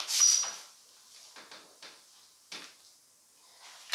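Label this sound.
dumbbells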